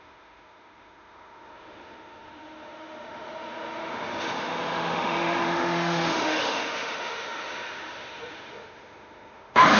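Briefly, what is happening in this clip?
Fiat Cinquecento hillclimb car's engine at high revs as it climbs the course, swelling as it approaches and fading away.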